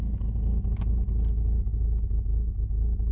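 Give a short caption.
Modified Honda Accord (CB7) engine with a performance cam idling at about 950 rpm, heard close to the large exhaust tip: a deep, steady exhaust note with an uneven cam lope.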